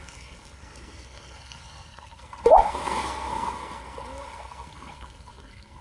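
A person diving into a lake: about two and a half seconds in, a loud splash with a short rising shout at the moment of the dive, then the water settling over the next second or so. Otherwise only faint lapping of the lake.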